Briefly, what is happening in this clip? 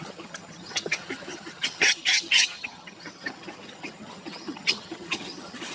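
Infant pig-tailed macaque crying: repeated short, high-pitched squeals in two bouts.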